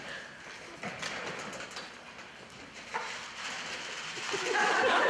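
A few light taps and knocks of props on desks, then audience laughter swelling up about four and a half seconds in.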